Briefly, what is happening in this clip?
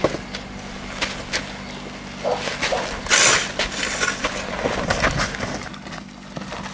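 Handwork with wood and stone: scattered sharp knocks and taps.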